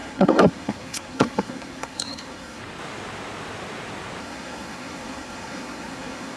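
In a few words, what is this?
knocks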